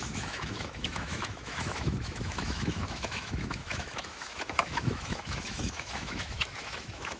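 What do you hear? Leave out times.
Friesian horses and a person walking across wet grass pasture: irregular soft footfalls and scuffs on the sodden turf, over a fluctuating low rumble.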